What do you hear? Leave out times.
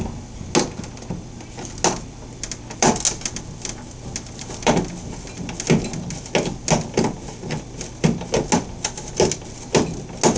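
Small hand tools clicking and scraping against the plastic deck of an RC catamaran hull as its small screws are picked clean and worked loose. The clicks come in an irregular run, with a few louder knocks, over a steady low hum.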